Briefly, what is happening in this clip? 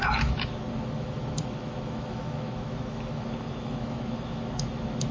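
Scattered clicks of a computer mouse and keyboard keys.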